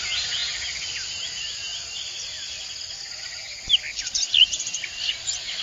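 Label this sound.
birds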